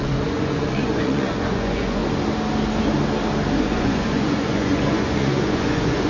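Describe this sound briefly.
Cabin sound of an MTR Island Line Q-Train: a steady hiss over a low hum.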